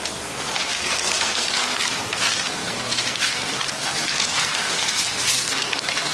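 Crackling rustle of a plastic bag being handled and pulled out of a case, with many small crackles and clicks.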